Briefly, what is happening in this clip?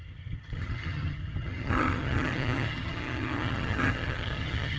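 Dirt bike engine heard up close from on board, revving up and down in bursts as it is ridden hard over rough obstacles, with frequent knocks and clatter from the bike bouncing over the ground.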